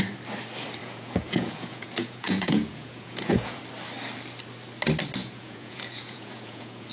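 Rubber-band bracelet being pulled up off the plastic pegs of a Rainbow Loom: irregular light clicks and taps in small clusters as the bands come off the pegs and the plastic loom is handled.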